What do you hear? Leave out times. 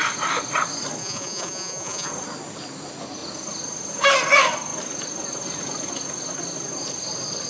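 Night farmyard ambience: insects trill in a steady high whine that stops and starts, with short pulsed chirps beneath it, while chickens cluck softly.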